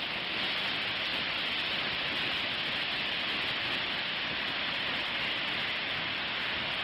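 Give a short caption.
Floodwater released from the Belesar dam's spillway plunging into the river gorge in a huge spray plume: a loud, steady rushing roar of falling water that does not let up.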